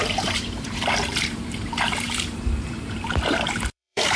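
Shallow water trickling along a narrow stone-lined ditch, with small splashes about once a second from feet and hands moving in it. The sound drops out for a moment near the end.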